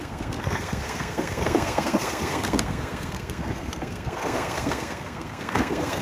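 Water splashing and sloshing as a swimmer in a drysuit hauls himself up onto a sit-on-top fishing kayak, with wind buffeting the microphone.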